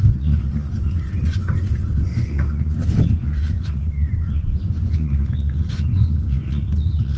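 An oil filter being unscrewed by hand: scattered light clicks and scrapes, with a sharper click near the end, over a low steady hum.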